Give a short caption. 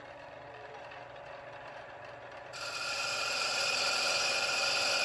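A 3/8" bowl gouge cutting into the inside of a spinning wooden bowl blank on a lathe, slicing it into shavings with a steady, noisy cut. Shortly in.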